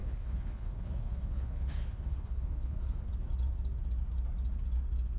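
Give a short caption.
Street traffic noise from buses, trucks and cars running along the road.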